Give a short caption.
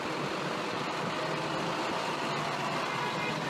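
Fire engine's diesel idling steadily.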